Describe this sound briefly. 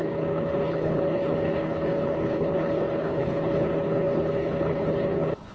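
Small motorboat's engine running at a steady cruising speed, one even drone.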